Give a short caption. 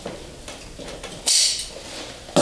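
Side cutters working at the stapled fabric border of an upholstered chair seat.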